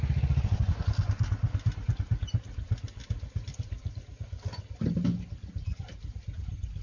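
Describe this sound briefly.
Small motor scooter engine running.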